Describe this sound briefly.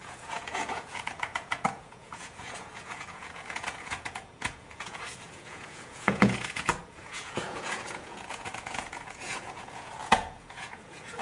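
Motor mount being pressed and worked into a tight-fitting model glider nose pod: a run of small scraping, rubbing and clicking sounds.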